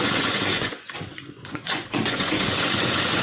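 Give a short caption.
Single-needle sewing machine running fast, stitching fabric.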